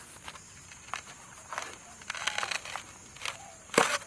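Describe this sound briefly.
A coconut's husk being rammed onto a fixed metal husking blade and torn away.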